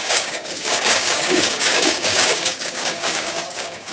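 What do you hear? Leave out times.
Plastic gift bag crinkling and rustling as fingers pick at the knot tying it shut.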